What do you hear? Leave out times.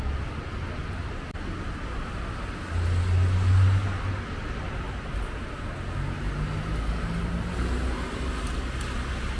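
City street traffic: a steady low rumble.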